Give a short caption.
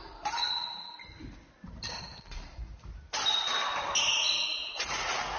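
Badminton rally.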